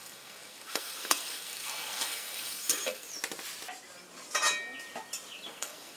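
A spatula stirring and scraping thick mashed taro leaves around a metal karai while they dry-fry, with a steady frying sizzle and irregular sharp scrapes and clicks of the spatula against the pan.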